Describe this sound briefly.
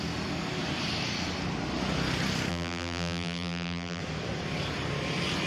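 Steady rumble of motor engines with a hiss, swelling a little now and then.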